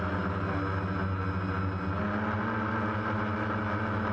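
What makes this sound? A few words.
drone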